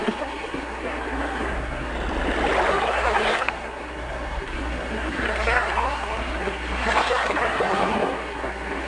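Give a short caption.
Waves washing against the shore.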